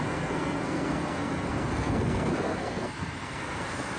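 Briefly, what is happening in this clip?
Cat 6015B hydraulic mining excavator's diesel engine running under load as it digs and swings a full bucket to a dump truck.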